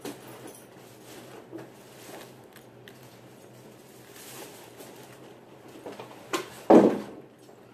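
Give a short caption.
Cutlery and a dinner plate clinking and knocking while food is eaten at the table.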